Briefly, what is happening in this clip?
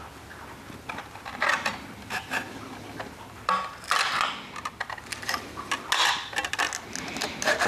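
Tin snips cutting a strip from a thin aluminum sheet: a run of irregular sharp metallic snips and crunches as the blades work down the line.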